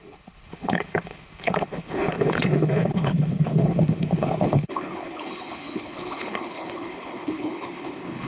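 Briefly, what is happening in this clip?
Water slapping and splashing against a camera held at the lake surface, with several sharp knocks.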